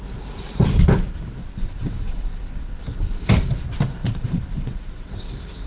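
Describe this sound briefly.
A few scattered knocks and clicks from a person moving about at a computer desk.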